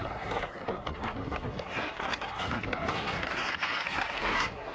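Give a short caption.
Hockey skate blades scraping and carving across outdoor pond ice, with frequent sharp clacks of sticks against the puck and ice, over wind buffeting the microphone.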